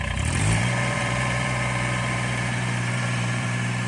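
Kubota BX23S subcompact tractor's three-cylinder diesel engine running just after starting; about half a second in its pitch rises, then it holds steady at the higher speed.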